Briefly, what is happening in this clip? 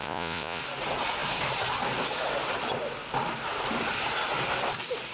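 Noisy gym din during glove sparring: a steady rumble of indistinct voices and room noise, broken by a few sharp thuds of boxing gloves landing.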